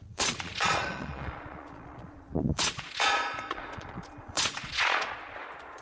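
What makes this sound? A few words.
rifle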